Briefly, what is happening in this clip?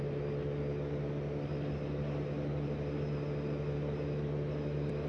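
A Kymco 125 cc scooter's air-cooled single-cylinder engine running at a steady cruising speed under way, its hum holding one pitch throughout.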